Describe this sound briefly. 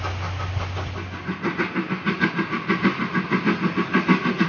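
Tobu Railway class C11 steam locomotive working hard with a train: rapid, even exhaust beats and rail clatter that grow louder as it approaches.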